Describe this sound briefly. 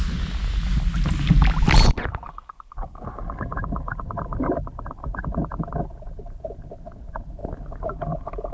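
Muffled underwater sound from a camera submerged in a shallow forest creek: a faint low rumble with scattered small clicks and ticks.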